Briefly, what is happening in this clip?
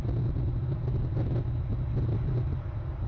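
A steady, loud low rumble with no separate events.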